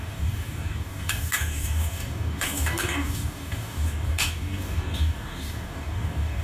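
Spoon clinking and tapping several times against a glass dish while thick coconut cream topping is spread over sticky rice. A steady low hum runs underneath.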